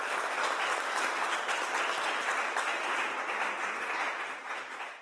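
Audience applauding, a dense spread of handclaps that thins out and fades near the end.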